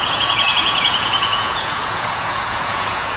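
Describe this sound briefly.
Shallow river rippling over stones, a steady rush of water, with small birds singing over it: a short trilling phrase repeated several times, plus higher chirps.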